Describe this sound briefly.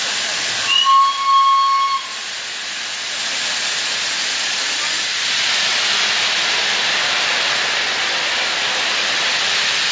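LNER Peppercorn A1 steam locomotive 60163 Tornado hissing steam.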